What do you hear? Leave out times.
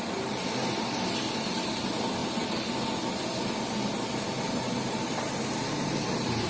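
Steady rushing hiss of a restaurant range's open gas burners firing under pans of simmering curry.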